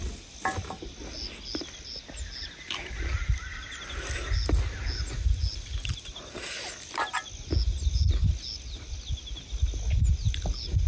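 Rural outdoor ambience: a short high chirp repeated about three times half a second in several runs, over irregular low rumbles and scattered clicks and knocks.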